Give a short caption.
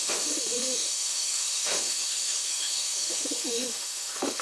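A dove cooing over and over.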